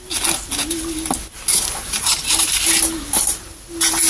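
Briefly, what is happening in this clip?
Scratchy strokes of a flat glue brush over paper, and paper being handled and rustled, coming in irregular bursts. A faint low wavering hum runs underneath.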